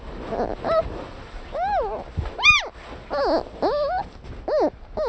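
Red panda calls: a series of about seven short, high calls, each rising and then falling in pitch, coming roughly every half to one second.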